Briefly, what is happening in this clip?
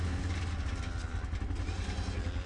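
Side-by-side UTV engine running steadily at low speed as it creeps forward.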